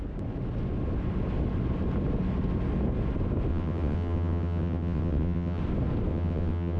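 Steady wind rushing over the microphone of a Triumph Tiger 1200 motorcycle riding at road speed, with engine and road rumble underneath.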